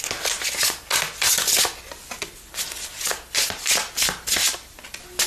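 A deck of tarot cards being shuffled by hand: a quick, irregular string of card slaps and flicks.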